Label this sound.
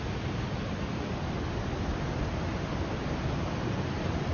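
waterfall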